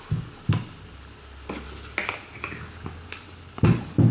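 Handling noise from a Super 8 film camera being moved on a cloth-covered surface: a few soft thumps and small clicks, the two loudest thumps coming close together near the end.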